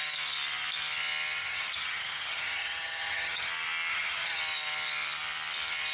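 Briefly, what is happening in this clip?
Brush cutter engine running at cutting speed, its pitch rising and dipping as the blade works through weeds, with frequent sharp cracks and ticks of the blade striking stems.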